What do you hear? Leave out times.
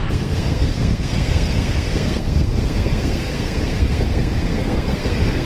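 Ocean surf washing onto the beach, with wind buffeting the microphone in a steady low rumble.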